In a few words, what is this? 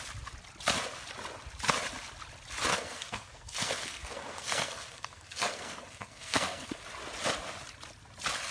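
bucket bailing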